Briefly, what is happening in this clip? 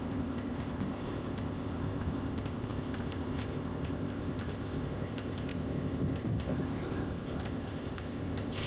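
Diesel truck engine running at low speed, heard from inside the cab as the truck is manoeuvred slowly to park.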